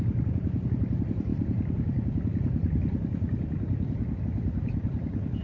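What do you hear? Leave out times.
An engine running steadily at an even speed, a rapid low throb that does not change.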